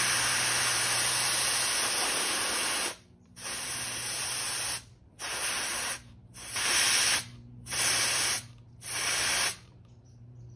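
Air hissing out of a Honda SH150i scooter's front tyre through the valve stem, with a dial pressure gauge held on it. One long release of about three and a half seconds is followed by five shorter bursts as the overinflated tyre is let down from 47 psi toward 25.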